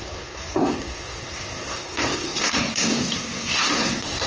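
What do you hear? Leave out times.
A metal perforated spatula stirs and scrapes thick beetroot halwa cooking in ghee in a heavy-bottomed iron kadai, over a soft sizzle.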